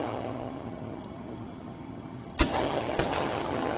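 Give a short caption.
A Taurus .38 Special revolver firing about a dozen single shots at an uneven, unhurried pace.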